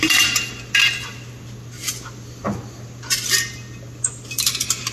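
Cleco pliers setting spring clecos into thin aluminium brackets: sharp metallic clicks and clinks as the clecos snap in and the aluminium parts knock together, in scattered clusters.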